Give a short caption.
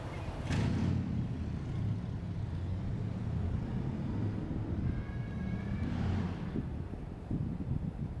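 R160A subway train approaching on elevated track, its wheels rumbling steadily on the rails.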